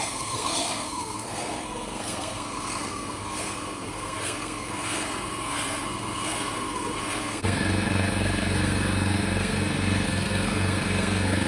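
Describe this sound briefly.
Small gasoline engine of a Salsco round bale wrapper running steadily while a bale is being wrapped.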